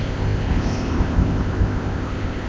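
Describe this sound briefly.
City street traffic: a steady hum of passing vehicles.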